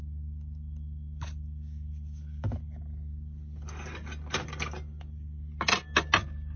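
A few scattered knocks and a scratchy handling noise, then several sharp clinks close together near the end, the clink of a metal fork against a plate, over a steady low hum.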